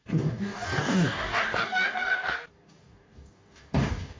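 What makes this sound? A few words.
crash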